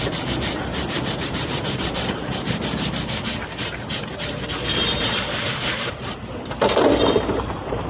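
Dishes being washed by hand: a sponge scrubbing plates in quick rough rubbing strokes, with one brief louder sound about six and a half seconds in.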